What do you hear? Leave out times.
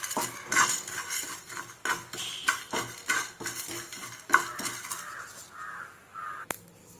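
A spatula scraping and tapping around a nonstick frying pan, stirring whole spices (cumin seeds, black peppercorns, cardamom) as they dry-roast, the seeds rattling against the pan. Irregular scrapes and knocks.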